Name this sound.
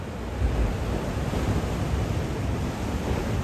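ocean waves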